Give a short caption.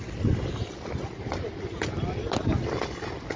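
Outdoor riverside ambience.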